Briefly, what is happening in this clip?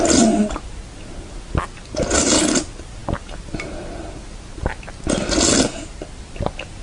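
A person slurping liquid from a glass bowl held to the lips.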